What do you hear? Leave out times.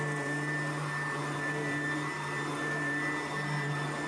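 Sanitaire upright vacuum cleaner running steadily as it is pushed back and forth over carpet: a constant motor hum with a thin high whine.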